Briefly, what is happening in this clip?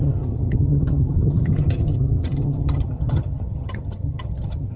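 Small metal objects jangling and clicking irregularly, over low rumbling handling noise close to the microphone.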